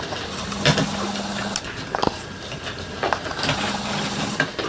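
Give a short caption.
Cats at play.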